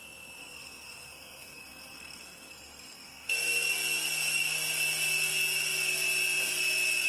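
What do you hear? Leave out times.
iRemoco remote-control micro helicopter in flight.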